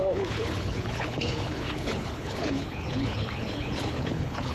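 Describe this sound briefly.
Outdoor ambience with brief snatches of faint, indistinct voices from people walking nearby, over a steady low rumble. Scattered light knocks run through it.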